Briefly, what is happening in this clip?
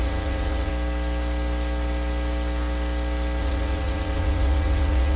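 Steady electrical mains hum with a ladder of higher buzzing overtones and a hiss underneath.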